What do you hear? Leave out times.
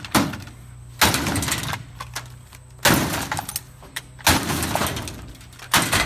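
A plastic coffee maker being smashed apart with the Ridge Runner hammer-axe multitool.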